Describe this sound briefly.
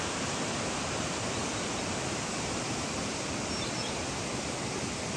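Waterfall rushing: a steady, even noise of falling water with no breaks.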